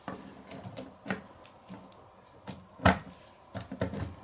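Small plastic K'nex pieces clicking and knocking as a wheel assembly is pushed onto the model, with a few scattered clicks and two sharper ones about three seconds in and near the end.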